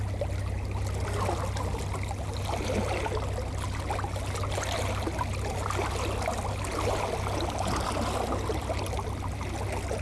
Antwerpen, Belgique - Schelde river
Near the Schelde river on the 't Steen pontoon, listening to the water flowing, an helicopter passing and an empty Container ship going to the harbour.